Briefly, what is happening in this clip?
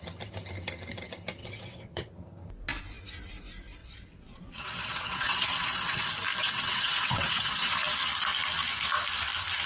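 A wire whisk stirs batter in a bowl, giving faint soft clicks.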